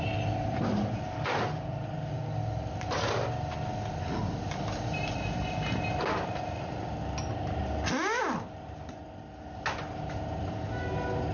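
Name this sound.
hand tools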